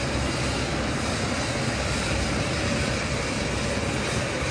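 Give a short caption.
AgustaWestland AW139 twin-turbine helicopter, its rotor beating heavily as it flies low and comes in to land.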